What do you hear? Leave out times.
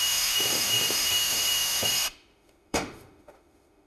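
Power drill spinning a cleaning bit inside the rusted slider-pin bore of a brake caliper bracket, clearing corrosion so the binding pin will slide.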